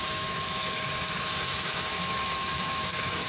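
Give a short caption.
Mushroom sauce sizzling in a pan on a gas wok burner while being stirred with a wooden spatula, over the steady hiss of the burner flame. A steady, even hum runs underneath.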